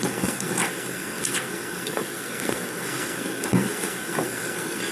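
A few small clicks and taps of plastic Lego pieces being handled on a table, the loudest a sharp knock nearly four seconds in.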